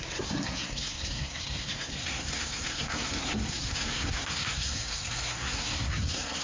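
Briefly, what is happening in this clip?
Water spraying from a hose onto a fibreglass boat being washed, a steady hiss of running water with a few short low thumps.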